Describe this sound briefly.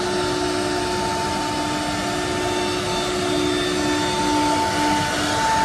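Holztek R1325 3BF CNC nesting router working a panel: the spindle whines steadily over the rushing hiss of the dust extraction through the hood hoses.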